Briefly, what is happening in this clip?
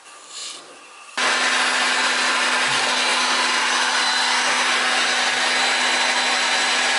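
A Makita heat gun running steadily, a fan hiss with a constant hum, aimed at the veneered edge of the top to loosen the old veneer.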